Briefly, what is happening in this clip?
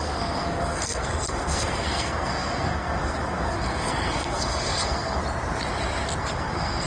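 A few faint, sharp clicks of small metal tools being handled in a scrap pile.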